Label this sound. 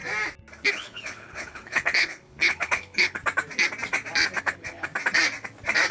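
duck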